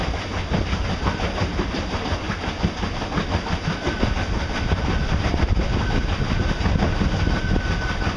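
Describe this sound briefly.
Boat underway: steady rushing and slapping of water along the hull, with wind on the microphone. A faint, steady, high whine comes and goes.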